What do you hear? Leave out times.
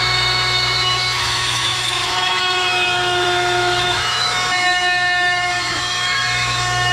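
Power tool running under load, with a steady whine whose pitch drifts a little.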